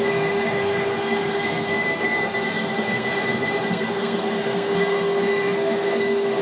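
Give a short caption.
CNC router spindle running with a steady high whine as the bit mills a wooden board, over the steady rush of the dust extraction pulling chips through the brush dust shoe.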